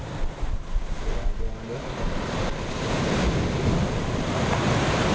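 Sea surf washing over shoreline rocks, with wind buffeting the microphone; about one and a half seconds in, the wash swells and stays loud.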